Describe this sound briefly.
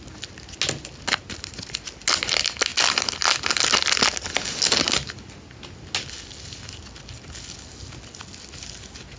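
Hands working glossy slime and its add-ins in plastic trays, making bursts of sticky crackling and crinkling.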